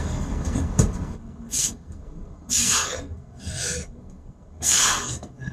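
A man's forceful exhalations, five short breaths about a second apart, as he does burpee push-ups. Before them, wind rumbles on the microphone, and there is a sharp knock about half a second in.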